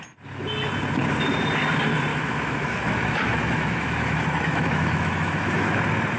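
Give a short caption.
JCB 3DX backhoe loader's diesel engine running steadily while the backhoe digs and loads, with occasional sharp knocks.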